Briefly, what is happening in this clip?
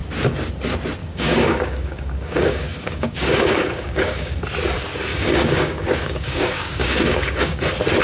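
Hands squishing, pressing and kneading slime, giving a dense run of wet crackles and pops.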